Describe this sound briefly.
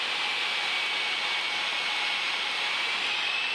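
Inside the cabin of a Cessna 172P, its four-cylinder Lycoming engine and propeller run steadily together with the rush of airflow as the plane comes in to land.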